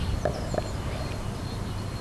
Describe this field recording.
shot from the window of my stay at a barren hostel, interpolating machine sounds & birds calls going wild in the afternoon.